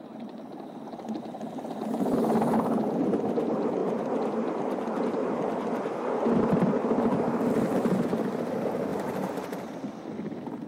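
Gauge 1 model train of coaches and goods wagons rolling past close by, its wheels running on the rails in a steady rumble that swells about one and a half seconds in and fades near the end.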